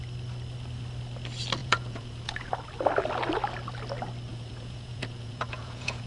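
Handling noise on a fishing kayak: scattered light clicks and knocks, and a short splash-like rustle about three seconds in, over a steady low hum.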